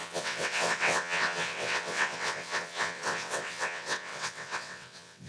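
Audience applauding, the clapping thinning out and dying away about four and a half seconds in.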